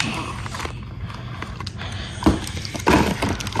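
Cardboard advent calendar being handled: a few sharp clicks and knocks against the box, the loudest about three seconds in.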